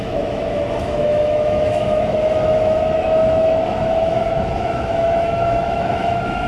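Inside the carriage of an SMRT C751B metro train running between stations: the traction motors' whine rises slowly and steadily in pitch as the train gathers speed, over the rumble of the wheels on the track.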